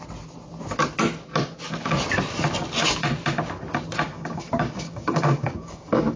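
Uneven close knocks, rubs and scrapes picked up by a phone microphone lying on a carpeted floor, from handling of the phone and puppies moving about right beside it. The two loudest knocks come about a second in and about five seconds in.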